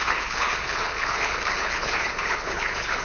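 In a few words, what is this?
applause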